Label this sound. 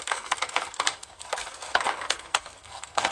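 potting mix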